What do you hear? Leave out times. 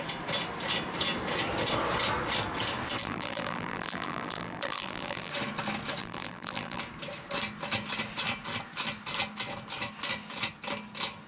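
Hand ratchet with a 21 mm socket clicking in rapid runs as loosened lug nuts are spun off a car wheel, with short pauses between runs.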